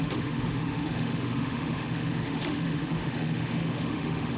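Steady low mechanical hum with hiss, like a kitchen fan or gas burner running, with two faint metallic clicks from metal tongs against the aluminium pot, one just after the start and one a little past halfway.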